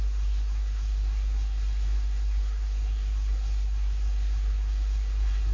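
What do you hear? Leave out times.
Steady low electrical mains hum, a constant drone with overtones.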